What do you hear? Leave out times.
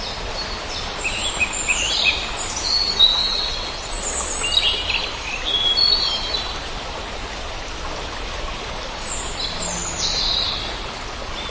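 Outdoor ambience: small birds chirping and singing on and off over a steady background hiss.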